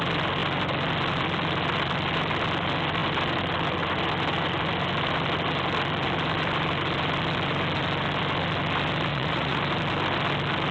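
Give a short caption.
Loud, steady engine drone and rushing noise of a vehicle being driven across desert sand.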